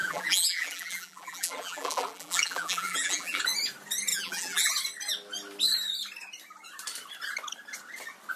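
Several people shrieking and squealing in excitement as they dodge about, with shoes squeaking and scuffing on a tiled floor.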